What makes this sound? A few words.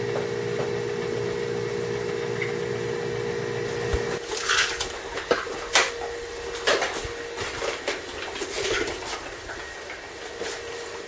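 hum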